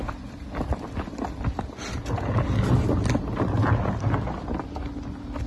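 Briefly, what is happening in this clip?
Tyres of a Seres electric SUV crunching and crackling over loose gravel and dirt as it creeps along a rough track, with no engine noise, alongside footsteps on gravel and some wind on the microphone.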